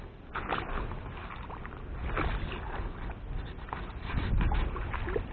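Shallow water sloshing and splashing in irregular bursts as a person wades in through wet grass, with a few heavier low thuds from the steps, the loudest about four seconds in.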